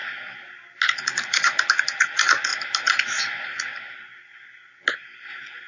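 Typing on a computer keyboard: a short burst of keystrokes, a brief pause, then a quick run of keystrokes for about three seconds. A single click comes near the end.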